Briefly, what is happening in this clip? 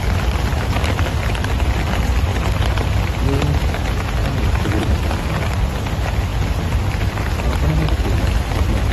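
Light rain falling steadily: a faint, even patter with scattered small drip ticks.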